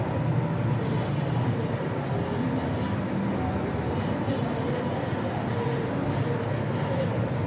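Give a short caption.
Steady low mechanical rumble.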